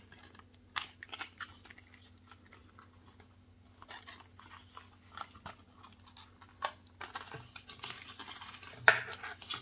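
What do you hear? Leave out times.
Webcam packaging being opened and handled.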